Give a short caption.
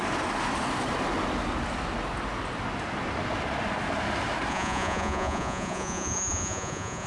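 Melbourne B2-class articulated electric trams running in city street traffic. One rolls past close by.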